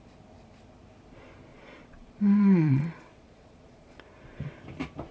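Soft sniffing breaths, then a woman's short hummed 'mmm' about two and a half seconds in, falling in pitch, as she smells freshly sprayed perfume. A few light clicks near the end.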